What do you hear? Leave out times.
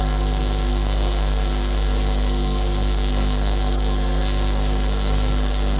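Steady electrical mains hum, low and unbroken, with fainter steady tones above it.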